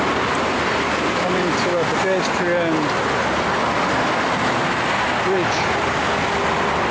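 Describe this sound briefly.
Steady, loud road traffic noise mixed with the diesel engine of a concrete pump truck running.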